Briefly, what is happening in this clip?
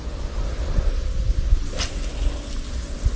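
Wind rumbling on the microphone.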